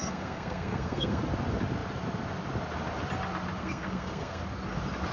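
Diesel engine of heavy earthmoving machinery running steadily, a continuous low rumble and hum.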